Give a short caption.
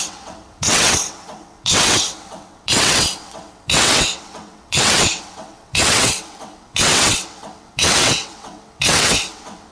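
CNC hydraulic box-section punching machine cycling automatically, punching square holes in a metal tube.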